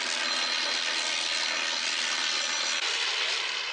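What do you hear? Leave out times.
Vintage propeller biplane's piston engine droning as it flies past.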